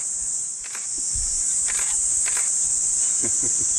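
Steady, high-pitched insect chorus, a continuous shrill drone, with a few faint clicks on top.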